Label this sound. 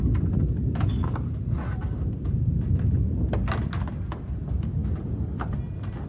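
thunder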